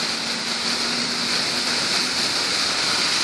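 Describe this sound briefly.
Heavy monsoon rain and water rushing across a flooded road: a loud, steady hiss of water.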